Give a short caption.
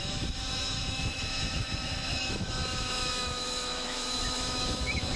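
Radio-controlled model helicopter flying overhead: a steady whine of many stacked tones over the rushing noise of its rotors.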